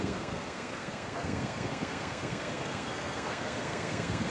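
Godavari river in flood, its fast floodwater rushing in a steady, loud wash of noise.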